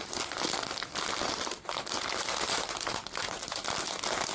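Small clear plastic bags of diamond painting drills crinkling as they are handled and sorted through, with irregular crackles.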